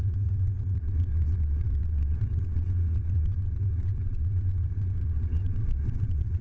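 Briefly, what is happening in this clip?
Steady low drone of engine and road noise inside the cabin of a Mazda6 cruising on the highway.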